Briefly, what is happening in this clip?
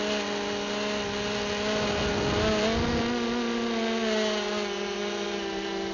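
FPV racing quadcopter's electric motors and propellers whining, heard from the drone's onboard camera, the pitch rising and falling smoothly as the throttle changes.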